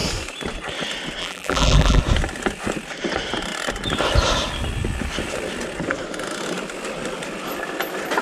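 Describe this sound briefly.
Mondraker Level R e-mountain bike riding down a rocky forest trail: tyres crunching over dirt and stones and the bike rattling.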